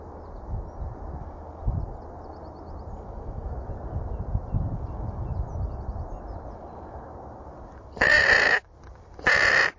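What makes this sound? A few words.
crow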